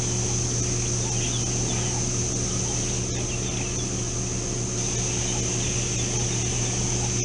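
Helmeted guineafowl flock giving short, repeated chirping calls while foraging, over a steady electrical hum and high whine from the camera's audio.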